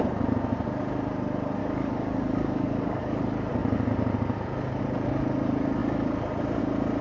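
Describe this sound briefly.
Kawasaki KLR 650's single-cylinder four-stroke engine running steadily while the motorcycle rides along a dirt track, its pitch shifting a few times as the throttle changes.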